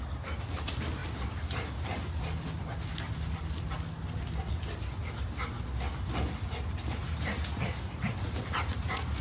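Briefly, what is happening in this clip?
A puppy and an older dog playing.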